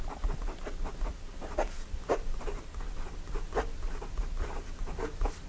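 Fountain pen with a number 6 medium steel nib writing on 90 gsm paper: faint nib-on-paper scratching in many short, irregular strokes as letters and numbers are formed. The nib is a smooth, wet writer.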